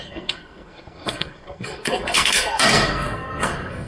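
Metal wire-panel pen gate rattling and clanking as it is handled and swung open: a few light clicks, then about two seconds in a loud jangling rattle lasting a second and a half.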